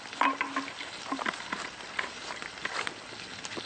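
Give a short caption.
Wood campfire crackling, with irregular sharp pops scattered throughout, mixed with the small sounds of eating: a fork scraping through food in a paper bag and brief mouth sounds.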